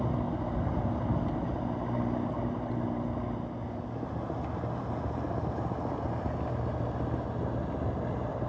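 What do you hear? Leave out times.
Motor cruisers' engines running as the boats travel along the river, a steady low engine drone.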